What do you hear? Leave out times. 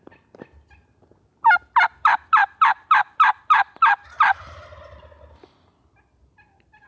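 Turkey calling.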